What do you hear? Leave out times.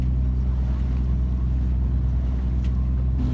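A 28 ft sailboat's engine running steadily under way on a calm sea, a constant low drone.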